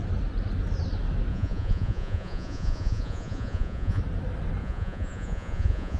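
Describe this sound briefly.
City street ambience: a steady low rumble of traffic, with a few faint, short, high bird chirps scattered through it.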